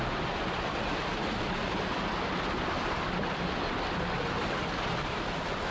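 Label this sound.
water slide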